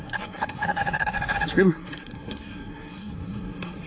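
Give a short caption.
XP Deus metal detector sounding a target signal.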